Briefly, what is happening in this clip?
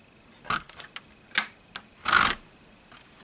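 Handling noise: a few light clicks and short rustles.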